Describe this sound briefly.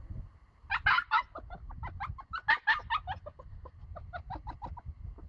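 A chicken clucking.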